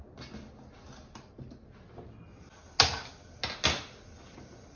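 A gas stove burner being lit with a hand-held spark gas lighter: three sharp clicks about three to four seconds in, the first the loudest. Soft metal handling of a stainless-steel pressure cooker comes before them.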